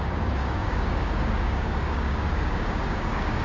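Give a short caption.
JR Shikoku 2700 series diesel multiple unit standing with its diesel engines idling, a steady low rumble with a faint hum.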